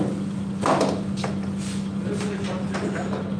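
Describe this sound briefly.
Pool balls being struck.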